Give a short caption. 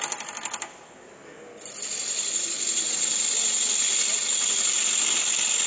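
Wood lathe turning, a gouge cutting into the spinning wooden blank: a loud rasping hiss of shavings with a fast regular pulsing. It breaks off briefly a few times as the tool lifts from the wood and goes back in.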